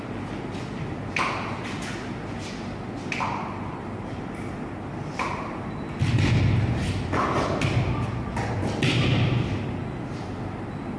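Bare feet stamping and scuffing on a large sheet of paper laid on a hard floor: irregular thumps every second or two, each with a brushing, papery tail, the two heaviest thumps about five and a half and eight and a half seconds in.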